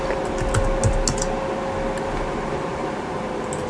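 Typing on a computer keyboard: scattered keystrokes in a couple of quick runs, over a faint steady hum.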